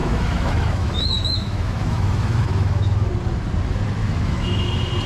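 City street traffic: a steady low engine rumble from vehicles. A brief high-pitched chirp comes about half a second in, and a thin high tone is held near the end.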